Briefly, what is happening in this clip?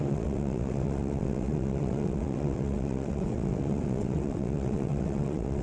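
Steady cabin noise of an airliner in flight: engines and rushing air as a constant low rumble, during the climb after takeoff.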